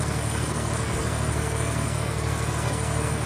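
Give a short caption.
Vehicle shell baler's hydraulic power unit running steadily with a constant low hum while its grapple works.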